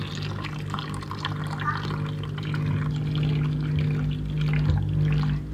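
Drain water from a Whirlpool top-loading washing machine gushing out of its drain hose and splashing into a tub of water, over the machine's steady low hum as it drains.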